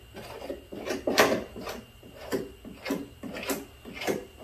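Plastic glue squeegee scraping across a tank patch as it spreads thick black adhesive, in short repeated strokes about twice a second starting about a second in.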